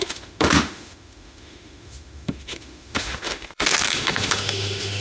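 Handling noise from a phone and a plastic water bottle being carried: scattered knocks and crinkling, with one sharp knock under a second in. Nearly four seconds in the sound changes abruptly to a steady low hum with more clattering.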